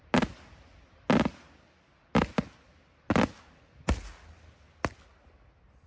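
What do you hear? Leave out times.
Daytime fireworks: aerial shells bursting overhead with sharp bangs, about a dozen in irregular succession. A few of them are heavier, with a longer rolling echo.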